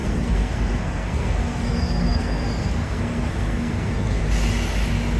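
A steady, low vehicle engine rumble, with a short hiss about four seconds in.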